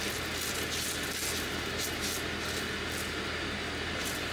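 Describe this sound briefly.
Steady low room hum with a few faint clicks and rustles, as of small objects being handled.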